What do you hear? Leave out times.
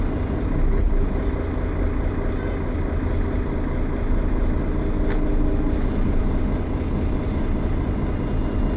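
Mercedes-Benz Citaro Facelift city bus's engine running with a steady low rumble, with a few sharp clicks and rattles.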